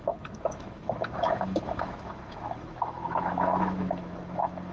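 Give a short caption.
Four-wheel-drive vehicle crawling over a rough dirt and gravel trail, heard from inside the cab: irregular knocks and rattles from the tyres and suspension over the bumps.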